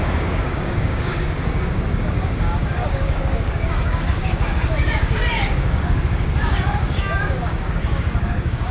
Ln., Sec., Yanping N. Rd., Datong Dist., Taipei City - Traditional markets
Datong District, Taipei City, Taiwan, 4 November 2012